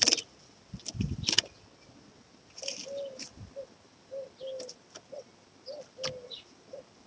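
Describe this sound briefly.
A black redstart bathing in a shallow water dish.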